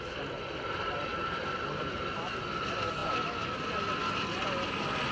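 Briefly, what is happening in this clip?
SOKO-built Gazelle military helicopters flying past, their rotors and turbine making a steady drone with a thin, steady high whine.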